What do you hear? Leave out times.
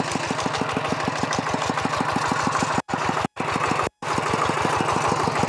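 Single-cylinder engine of a two-wheel walk-behind plough tractor running steadily in a muddy rice paddy, a fast, even knocking beat of firing strokes.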